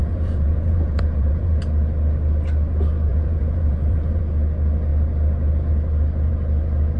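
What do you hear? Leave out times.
Van engine idling, heard from inside the cab as a steady low rumble, with a few faint scattered clicks.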